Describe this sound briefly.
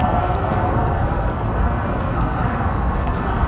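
Swimming-pool water lapping and sloshing around a person standing in it.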